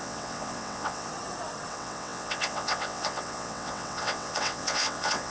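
Fuel filler cap being screwed back onto a Coleman NorthStar lantern's tank, a run of sharp, irregular clicks and small knocks from about two seconds in. Crickets chirr steadily in the background.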